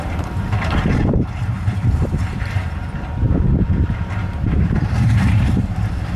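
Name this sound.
excavator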